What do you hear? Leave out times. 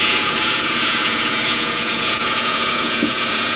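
Bandsaw running, its blade cutting through a wooden shoe last as it is fed by hand: a steady hiss of the blade in the wood, carving away the quarters of the last.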